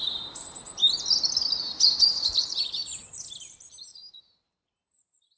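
Birds chirping in quick, high twittering phrases over a soft background hiss, fading out a little after four seconds in.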